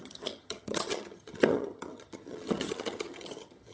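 Cardboard box being handled: irregular taps, clicks and scrapes as fingers pick at its top flap to open it, the sharpest about one and a half seconds in.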